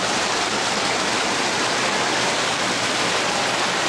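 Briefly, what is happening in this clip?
Small garden waterfall splashing steadily into a rocky koi pond: an even, continuous rushing of falling water.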